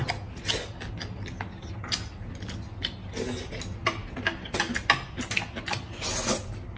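People eating: chewing and slurping noodles, heard as a run of irregular small wet clicks and smacks, with one longer, louder one about six seconds in.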